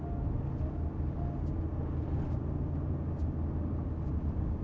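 Motorhome driving, heard from inside the cab: a steady low engine and road rumble with tyre noise.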